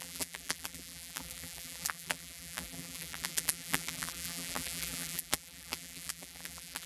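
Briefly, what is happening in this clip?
Wood campfire burning, with frequent sharp crackles and pops over a soft hiss.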